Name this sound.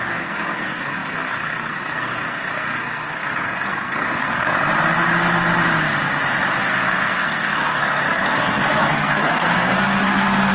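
tractor engine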